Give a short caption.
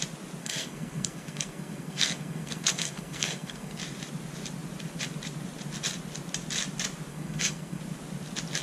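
Plastic layers of a 4x6x8 shapeshifting cuboid puzzle, built from an MFJS Meilong 8x8 with 3D-printed extensions, clicking and clacking as they are turned quickly and irregularly during a scramble.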